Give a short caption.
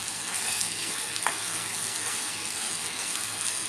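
Prawns with capsicum and onion frying in a nonstick pan with a steady sizzle, stirred with a wooden spatula that scrapes and taps against the pan a few times.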